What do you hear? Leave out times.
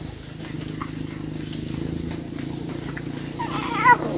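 A cat purring faintly and steadily.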